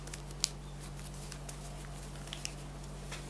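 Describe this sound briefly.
Paper being handled and folded by hand, with many irregular crisp crackles and rustles of the sheet being creased, over a steady low electrical hum.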